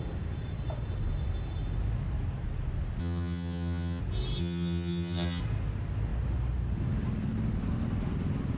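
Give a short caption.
City street traffic heard from the open top deck of a moving tour bus: a steady low rumble of engines and road noise.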